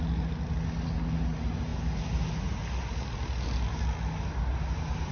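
Road traffic: a heavy vehicle's engine running with a steady low hum over general traffic noise, the hum easing about halfway through.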